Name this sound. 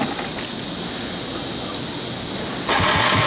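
outboard motor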